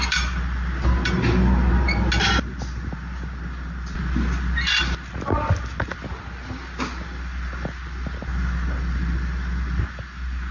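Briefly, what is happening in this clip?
Sparse light clinks and taps of kitchen utensils and a metal ring mould against a ceramic plate, about half a dozen short separate knocks, over faint background voices and a low steady hum.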